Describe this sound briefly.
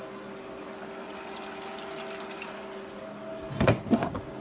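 Water running steadily down a small reduction sluice fed by a recirculating pump.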